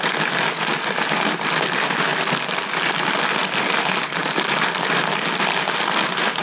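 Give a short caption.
Foil inner bag of a cereal pack crinkling and rustling as it is handled and tipped to pour flakes into a bowl of milk.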